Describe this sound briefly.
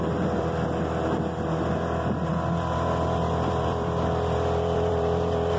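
Small boat's motor running steadily while underway, with a steady hum over a rush of wind and water.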